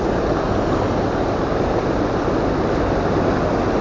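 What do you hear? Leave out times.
Steady rush of water pouring over a low dam spillway and churning downstream.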